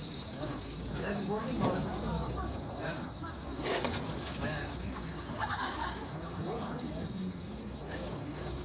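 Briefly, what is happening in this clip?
Crickets chirring in one steady, unbroken high-pitched drone.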